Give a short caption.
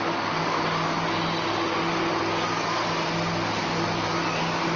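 Monster truck engines running loud inside an indoor arena, a steady heavy drone with no let-up.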